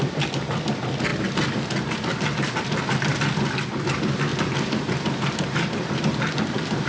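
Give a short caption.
Whirlpool Ultimate Care II top-load washing machine agitating a load of clothes in water: a steady motor hum under constant sloshing and splashing as the agitator swings back and forth. The agitator and auger are working as they should after the repair, driving the clothes down into the water.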